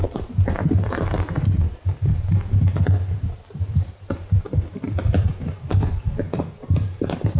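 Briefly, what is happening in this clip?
Raindrops tapping irregularly on a wet umbrella, a quick scatter of small ticks with low dull thuds underneath.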